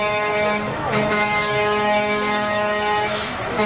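A vehicle air horn held in a long steady blast, briefly dropping about half a second in and again near the end, with a short hiss about three seconds in.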